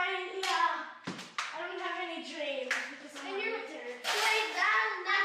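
Children's high voices yelling and wailing without words, with several sharp clacks as floor-hockey sticks strike the ball and floor.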